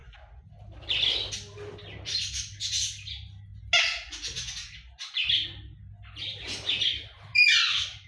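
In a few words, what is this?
parrot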